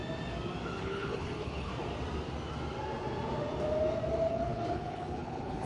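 Metro trains at a station platform: electric traction motors whine with falling tones at first, then a louder whine rises in pitch from about two and a half seconds in as a train powers up, over steady rail rumble. A burst of hissing comes near the end.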